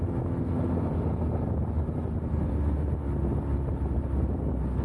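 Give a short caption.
Renault Koleos engine running as the SUV is driven, its note rising and falling several times with the throttle over a steady low rumble, with wind noise on the microphone.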